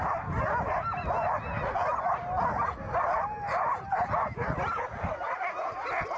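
A team of harnessed sled dogs yipping, whining and barking all at once, a dense, unbroken chorus of overlapping high yelps and cries: the excited clamour of working dogs waiting on the line to run.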